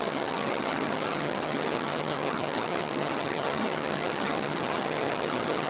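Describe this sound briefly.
Small creek rushing and babbling, a steady, unbroken sound of flowing water.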